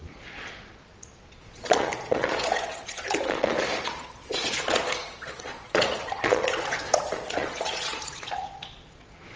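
Steel axe head swished back and forth in a plastic bucket of dirty liquid, giving irregular sloshing and splashing that starts about one and a half seconds in and dies away near the end.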